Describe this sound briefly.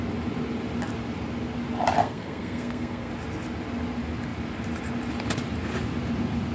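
Hollow plastic clacks and taps of toy tea-set cups being picked up and set down on a table.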